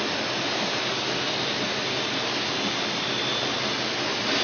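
Ford F-150's 5.4 L three-valve V8 running at idle as the truck reverses slowly, under a steady rushing noise.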